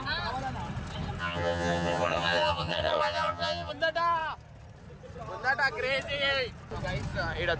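A jeep's engine and tyres rumbling steadily as it drives over a rough, rocky dirt track, with people's voices calling out loudly over it twice, in the middle and near the end.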